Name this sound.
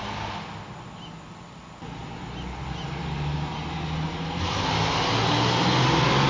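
car engine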